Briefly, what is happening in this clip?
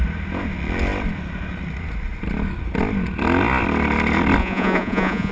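Dirt bike engine revving hard, its pitch repeatedly climbing and dropping as the throttle is opened and chopped.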